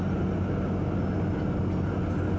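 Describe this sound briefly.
A truck's diesel engine running with a steady low drone under tyre and road noise, heard from inside the cab while cruising at freeway speed.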